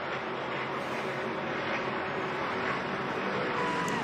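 A pack of NASCAR racing trucks running at speed past the track microphones, their V8 engines merging into one steady, dense engine noise. Near the end one engine note drops in pitch as a truck goes by.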